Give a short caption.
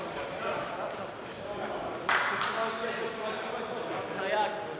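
Futsal being played in an echoing sports hall: players' shouts and calls mixed with repeated thuds of the ball being kicked and bouncing on the wooden floor.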